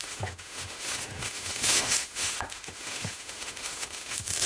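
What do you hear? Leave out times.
Fresh seri (Japanese parsley) stems and leaves rustling, crinkling and tearing as hands sort and pick through the bunch, with small taps and ticks against a wooden cutting board.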